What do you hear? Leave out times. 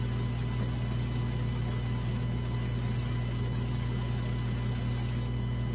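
Steady low electrical hum with faint high, steady tones above it, unchanging throughout.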